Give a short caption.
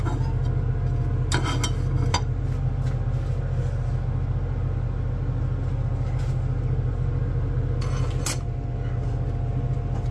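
Scattered clinks and knocks of glassware being handled and set down on a workbench, over a steady low hum.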